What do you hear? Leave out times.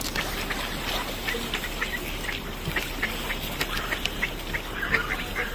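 Mallard ducks quacking: many short calls throughout.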